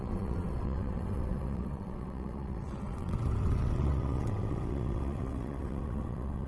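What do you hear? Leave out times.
Backhoe loader's diesel engine running under load, its engine speed rising and falling several times as it works.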